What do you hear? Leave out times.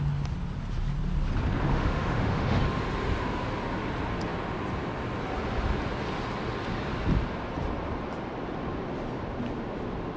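Low outdoor rumble of traffic and wind on the microphone.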